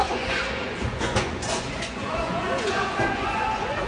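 Ice hockey rink sound: spectators' voices in the background, with several sharp clacks of hockey sticks and puck, a couple just after the start and a cluster about a second in.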